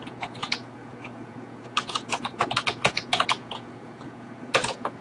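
Typing on a computer keyboard: a few scattered keystrokes, then a fast run of about a dozen from one and a half seconds in, and a last couple of presses near the end.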